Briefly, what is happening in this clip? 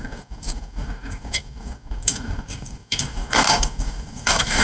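Scattered light clicks and rustles of a wooden snap mouse trap being handled and reset, its metal spring bar and trigger clicking.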